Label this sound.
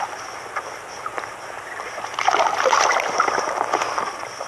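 fish splash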